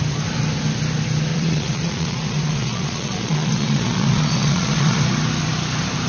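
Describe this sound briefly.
Steady low hum of an idling engine.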